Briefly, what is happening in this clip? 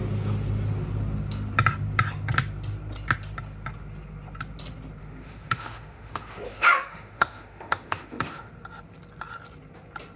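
Metal spoon and fork clinking and scraping on a plate while eating rice.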